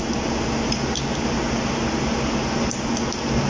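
Cooked shellfish being pulled apart by hand, with a handful of short, sharp shell clicks and cracks over a steady low hum.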